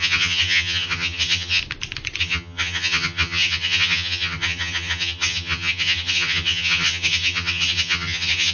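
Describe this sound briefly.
Continuous touch-typing on a Mode Loop mechanical keyboard with Sillyworks x HMX Hyacinth V2U switches, GMK Fuji keycaps, an aluminium plate and solid mounting blocks: a dense, even stream of keystroke clacks, broken by a few brief pauses.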